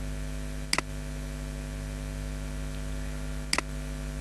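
Two sharp computer-mouse clicks about three seconds apart, over a steady low electrical hum.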